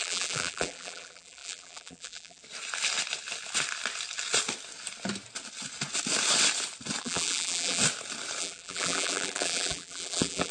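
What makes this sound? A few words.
plastic wrap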